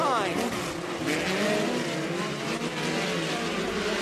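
Several dirt-track midget race cars running at high revs in a pack, their engine notes overlapping. Early on one engine's note drops sharply as the car goes by or lifts for the turn, then the layered engine sound carries on steadily.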